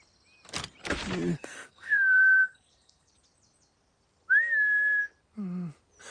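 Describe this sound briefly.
A man whistling to call his cat: two long whistles.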